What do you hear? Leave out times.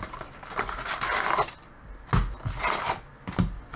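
A 2016-17 Fleer Showcase hockey card box is torn open and its packs are pulled out: paper and cardboard tearing and crinkling, with several sharp knocks as the box and packs hit the table.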